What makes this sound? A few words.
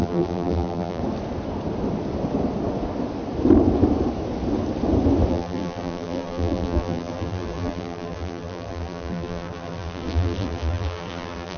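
thunderstorm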